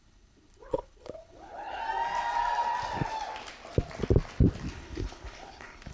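Several audience members whooping with long drawn-out "woo" calls that rise and hold for a couple of seconds, followed by a few sharp knocks.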